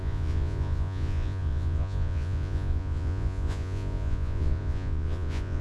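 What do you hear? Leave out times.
Steady low drone of a party boat's engine running, with a few faint clicks and knocks from tackle on deck.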